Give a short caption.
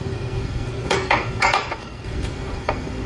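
Irregular metallic clinks and taps, about ten in all, as a T-handle wrench works on the muffler mounting bolts of a Honda CRF450L's stock exhaust.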